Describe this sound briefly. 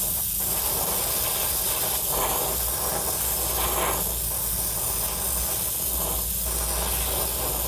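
Oxy-fuel brazing torch burning with a steady hiss as it heats a copper refrigerant line.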